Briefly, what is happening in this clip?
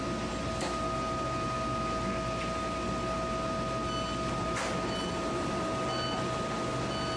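Kawasaki metro EMU rolling to a stop, heard from inside the car.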